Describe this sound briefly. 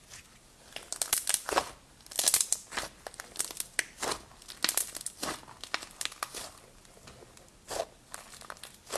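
Soft foamy slime squeezed and pulled in the hands, giving off irregular bursts of crisp crackling and popping as air pockets break.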